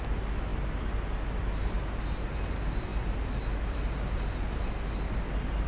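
Computer mouse button clicked three times, each a quick double click of press and release, over a steady low hum.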